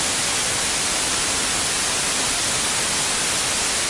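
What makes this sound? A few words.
static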